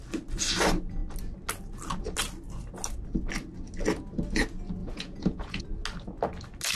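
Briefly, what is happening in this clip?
Close-miked biting and chewing of a soft sponge cake topped with whipped cream: a steady run of wet mouth clicks and smacks.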